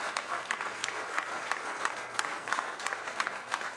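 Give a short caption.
Crowd of supporters applauding and clapping steadily in a room.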